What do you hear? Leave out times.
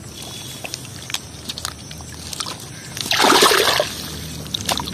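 A large catfish thrashing in a small mud hole full of water.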